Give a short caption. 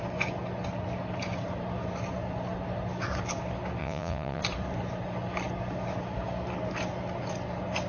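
Close-up eating sounds: wet chewing and mouth clicks as takeout sesame chicken and fried rice is eaten, with a plastic fork scraping and tapping in a plastic takeout container, over a steady low hum.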